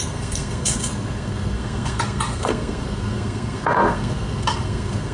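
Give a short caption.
Steel test weights being set down on, slid across and lifted off the stainless-steel pan of a 5 kg precision balance: a string of separate metallic clinks and knocks.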